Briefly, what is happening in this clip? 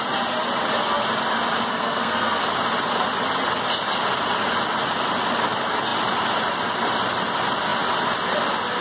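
Steady city street traffic: engines of buses and cars running in a continuous noisy hum.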